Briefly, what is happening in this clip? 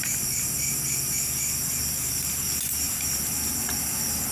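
Steady background chorus of insects chirring, a fast pulsing trill.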